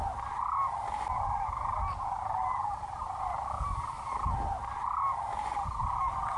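A flock of sandhill cranes calling overhead: many rolling, trumpeting calls overlapping into a continuous chorus. Intermittent low rumbles come and go beneath it.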